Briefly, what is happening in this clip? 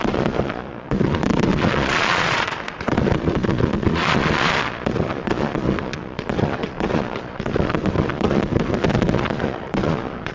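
Professional fireworks display.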